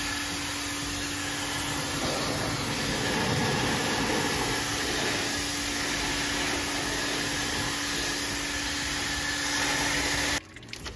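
High-pressure water washer running steadily, its motor giving a constant hum under the hiss of the water jet spraying the AC outdoor unit's metal casing. It cuts off suddenly near the end.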